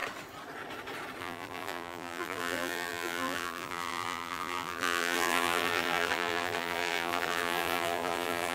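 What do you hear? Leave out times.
Mostly near silence.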